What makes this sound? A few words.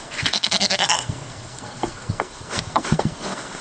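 goat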